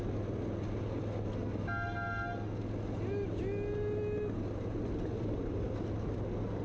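Miniature train's horn giving a short, chord-like toot about one and a half seconds in, followed by a lower toot that slides up and holds for about a second. Underneath is the steady low rumble of the ride along the track.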